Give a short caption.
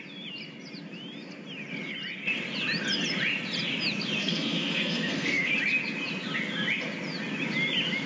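Yellow-fronted canaries (Mozambique canaries) singing: a rapid, continuous twitter of short rising and falling chirps over steady outdoor background noise.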